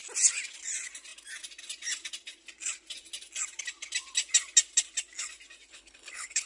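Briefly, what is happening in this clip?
Cormorant chicks begging for food from a parent at the nest: bouts of fast, high-pitched ticking chitter calls.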